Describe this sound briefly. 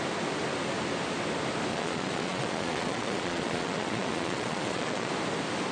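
Small mountain-stream waterfall tumbling over rocks into a pool: a steady rush of white water.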